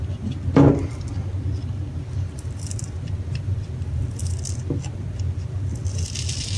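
One sharp knock a little under a second in, then soft rustling and a faint tap: hard objects being handled and set down on a workbench.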